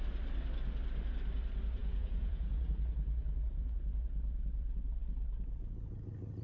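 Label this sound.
truck engine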